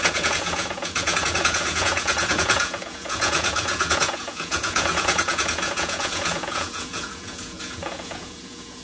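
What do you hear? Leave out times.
Celery stalk being sliced in a hand-cranked Saladmaster rotary-cone food processor: the number 5 cone turns against the celery with a fast, crisp scraping crunch.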